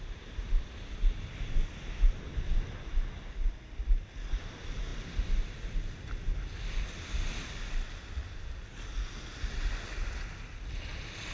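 Surf breaking and washing up the sand, with a swell of hissing foam every two or three seconds that grows stronger in the second half. Wind buffets the microphone with gusty low rumbles throughout.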